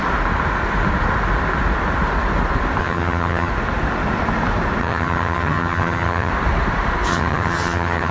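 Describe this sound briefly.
A moving car's steady road noise, tyre rumble and wind hiss, heard from inside the cabin.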